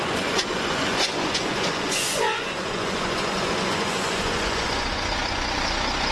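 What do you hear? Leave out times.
Diesel garbage trucks at work.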